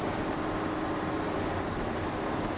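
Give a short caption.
Bus cabin noise at highway speed: the steady drone of the bus engine under loud road and wind hiss.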